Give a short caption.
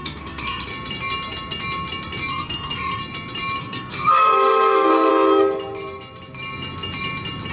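Grade-crossing bells ringing steadily while an approaching Coaster commuter train sounds its multi-chime horn for the crossing in five blasts, the third one short.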